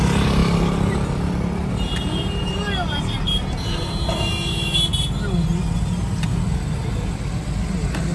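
Steady low rumble of a car driving slowly, heard from inside the cabin, with faint voices in the background.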